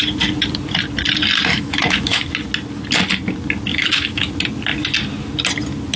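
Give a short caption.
Hasbro Transformers Combiner Wars plastic figures clicking and clacking as they are slotted together into the combined Bruticus: a run of sharp, uneven clicks with a few short rubbing slides of plastic on plastic.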